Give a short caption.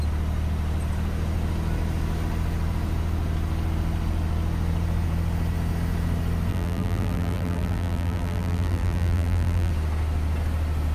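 Tata 3118 truck's diesel engine running steadily under way, heard from inside the cab.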